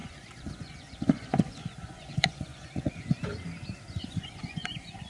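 Hoofbeats of an Irish Draught mare cantering on an arena's sand surface: a quick, uneven run of dull thuds of its strides, thinning out in the second half as it takes a fence.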